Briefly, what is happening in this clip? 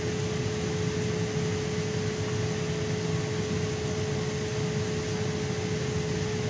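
Jet airliner cabin noise in flight: the steady rush of engines and airflow, with a steady hum running through it.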